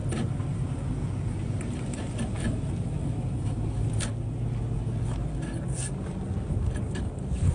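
A knife blade scraping and scoring the face paper along the edge of a drywall patch, heard as scattered short scratches over a steady low hum.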